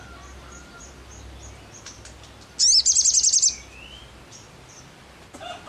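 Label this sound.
sunbird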